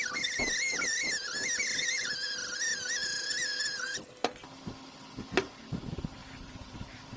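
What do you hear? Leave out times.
A small 2-inch die grinder with a unitizing disc polishing a mild steel corner makes a high-pitched whine that wavers in pitch as the disc bears on the metal.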